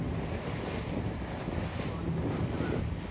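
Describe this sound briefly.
Speed boat running fast across open sea: a low engine drone under rushing, splashing spray off the hull, with heavy wind buffeting the microphone.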